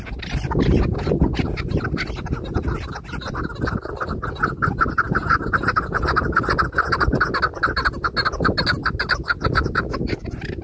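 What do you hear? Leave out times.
Chukar partridge calling.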